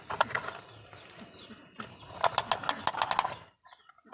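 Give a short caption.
Muddy plastic toy construction vehicles being handled in wet mud.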